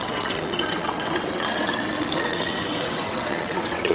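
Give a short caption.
Homemade disinfectant of isopropyl alcohol, water and eucalyptus oil poured in a thin stream from a measuring jug into a bottle, the pitch slowly rising as the bottle fills.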